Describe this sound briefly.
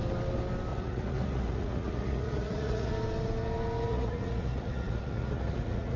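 Yamaha N-Max 125 scooter's single-cylinder four-stroke engine running under way, its pitch gliding slowly up and down with the throttle over a steady low rumble, with wind noise on the microphone.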